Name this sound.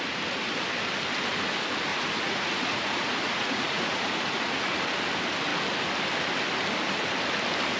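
water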